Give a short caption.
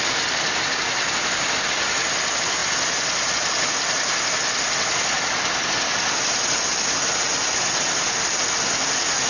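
A Moll folding machine running at production speed, about 40,000 pieces an hour. Its belts, rollers and paper make a loud, steady mechanical rush with a strong high hiss.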